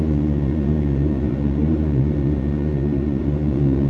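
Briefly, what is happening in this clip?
Steady cabin noise of a Boeing 737-800 climbing after takeoff, its CFM56-7B turbofan engines running at climb power. It is a low, even rumble with a faint thin tone above it.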